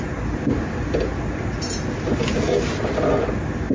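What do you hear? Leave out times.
A few light knocks and clinks of tools being handled, about three sharp ones spread through, over a low steady hum.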